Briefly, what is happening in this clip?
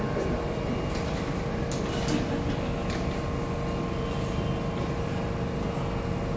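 R62A subway train standing at the platform with its doors open: a steady hum from the train's equipment with a few faint clicks.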